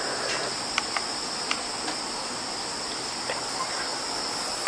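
Steady high-pitched trilling of crickets in the grass, with a few faint ticks. Right at the start, the last note of the DJI Phantom 3 remote controller's power-on beeps.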